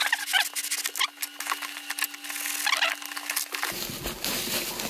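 A delivery package being cut and unwrapped by hand: irregular clicks, scrapes and rustling, with a faint steady hum behind. About four seconds in the sound changes abruptly to a dull, continuous low rumble.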